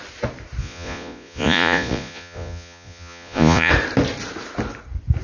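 A person huffing and groaning with effort, two loud heavy exhalations about one and a half and three and a half seconds in, while squeezing and clambering over rocks.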